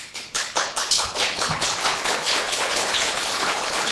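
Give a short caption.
Audience applauding: many hands clapping that start suddenly after a short silence, hold steady.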